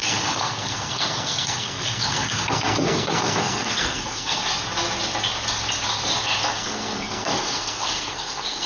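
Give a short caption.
A 1960s Segulift two-speed traction elevator at work: a steady rushing hiss with a low hum in stretches, dotted with small clicks and a few louder knocks.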